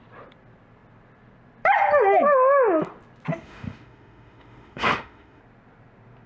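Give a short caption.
Wolfdogs barking again and again in short, sharp barks.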